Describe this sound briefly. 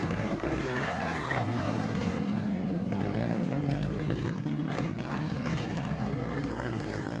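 Small dirt bike's engine running and being revved up and down repeatedly while the bike stands still.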